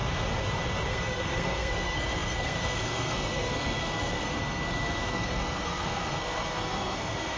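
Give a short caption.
Jet aircraft engines running.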